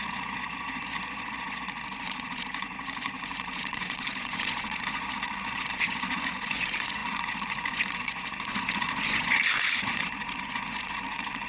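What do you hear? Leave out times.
Dual-sport motorcycle engine running steadily on a forest dirt trail, heard from a camera mounted on the bike.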